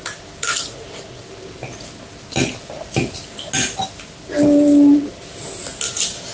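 Metal fork clicking and scraping against a ceramic bowl of pasta: a handful of soft, sharp clicks spread through near silence, with a brief low hum about four and a half seconds in.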